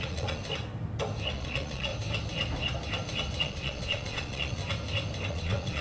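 Light, regular clinking of a utensil against a small ceramic bowl as gelatin is stirred to dissolve it in a hot-water bath, about three to four ticks a second, with a brief pause about half a second in.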